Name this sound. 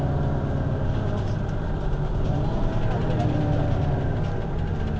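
bus engine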